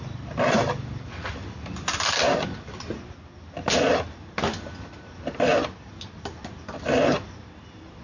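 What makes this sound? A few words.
file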